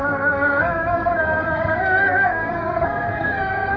Marina Kalkan, Turkey - 915b Muezzin call to prayer (late evening)
Recording of a late evening call to prayer.
AB stereo recording (17cm) made with Sennheiser MKH 8020 on Sound Devices MixPre-6 II.
Antalya, Akdeniz Bölgesi, Türkiye, 21 September